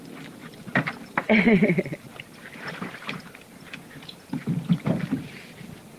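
Water sloshing and splashing in a plastic kiddie pool as a small dog wades through it and climbs out over the rim, with a few knocks about one second and four and a half seconds in.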